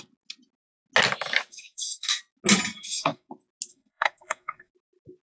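Clicks and brief clattering of small metal hand tools being handled and set down on a workbench, in a burst of several knocks and scrapes over about two seconds, then a few single ticks.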